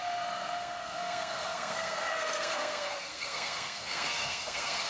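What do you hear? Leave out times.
Freight container trains passing at speed over a level crossing, wheels clattering over the rail joints in a fast, even rhythm.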